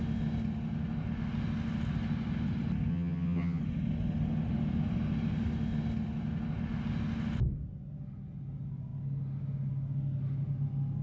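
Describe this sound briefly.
Engine of a BM-27 Uragan rocket launcher's eight-wheeled truck running steadily with a low drone.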